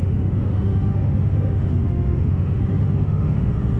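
SKSBus SA12-300 city bus heard from inside its passenger cabin while driving: a steady, loud low drone of engine and road noise, with a faint whine drifting slightly in pitch above it.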